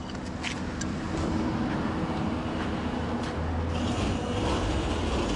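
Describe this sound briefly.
Rollback tow truck's engine running steadily to power the winch while a broken-wheeled trailer is pulled up the tilted deck.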